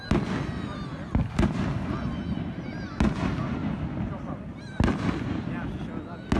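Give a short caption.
Aerial fireworks shells bursting, about eight sharp bangs at uneven intervals.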